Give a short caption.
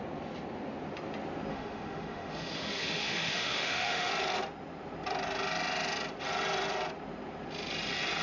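Wood lathe running steadily.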